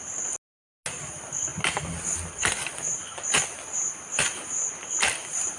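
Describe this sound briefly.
Steady chirping of insects.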